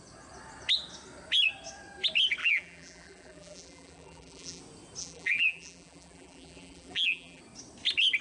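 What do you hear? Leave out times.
Red-whiskered bulbul singing.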